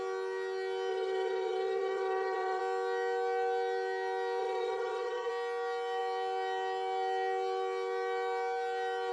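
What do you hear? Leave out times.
Montreal Canadiens hockey goal horn sounding one long, steady blast: a multi-note chord held at one pitch, with no rise or fall.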